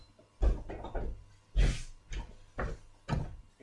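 Footsteps walking across a room: a run of dull thuds roughly half a second apart, the loudest about two seconds in.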